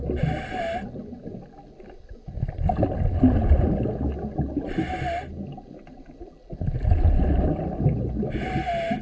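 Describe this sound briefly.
A scuba diver breathing through a regulator underwater.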